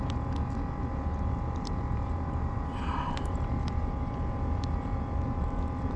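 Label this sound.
rumble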